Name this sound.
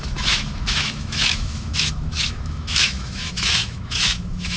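rake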